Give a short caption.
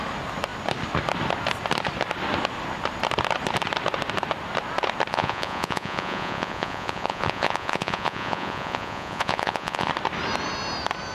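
Aerial fireworks bursting: a dense, continuous run of bangs and crackles.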